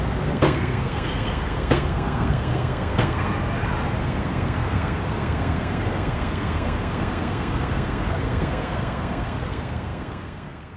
二二八和平紀念公園, Sanchong Dist., New Taipei City - Aircraft flying through
in the Park, Traffic Noise, Aircraft flying through
Rode NT4+Zoom H4n